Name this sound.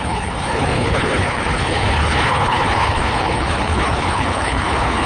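jet engine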